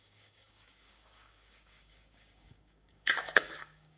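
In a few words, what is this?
wax tin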